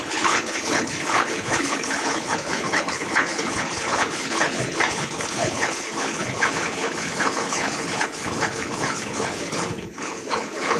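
Hand milking a cow: jets of milk squirting from the teats into a plastic bucket partly filled with milk, a rhythmic hissing spurt about two to three times a second as the hands alternate.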